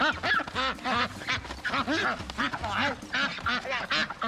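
Several domestic ducks quacking, with many short quacks at different pitches overlapping in quick succession.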